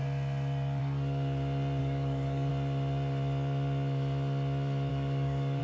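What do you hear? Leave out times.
Honda GX50 air-cooled four-stroke outboard engine running steadily under way, pushing the kayak along at speed.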